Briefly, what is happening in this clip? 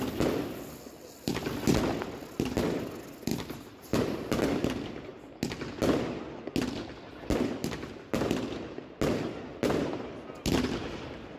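Fireworks going off in a steady barrage.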